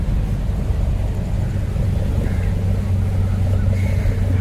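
Steady low rumble of a boat engine running.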